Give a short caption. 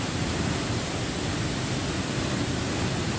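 Waterfall pouring into a pool: a steady, even rush of falling water with no break or change.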